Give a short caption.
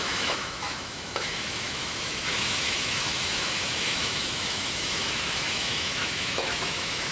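Chicken strips sizzling loudly in a screaming-hot wok as a metal spatula stirs and tosses them, with a few sharp clicks and scrapes of the spatula against the wok.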